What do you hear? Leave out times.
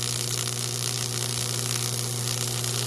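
AC TIG welding arc on aluminum, buzzing steadily with a low mains hum and a high hiss as the bead is run.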